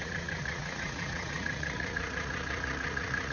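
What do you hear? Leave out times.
Mercedes-Benz W123 diesel engine idling steadily, heard close from under the car with the air-conditioning compressor engaged, with a steady high-pitched whine running over the diesel idle.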